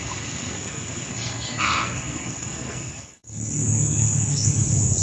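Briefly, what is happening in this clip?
Insects keep up a steady high-pitched drone, with many short falling bird chirps over it and a faint low rumble underneath.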